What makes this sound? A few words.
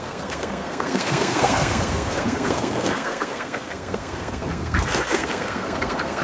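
sea waves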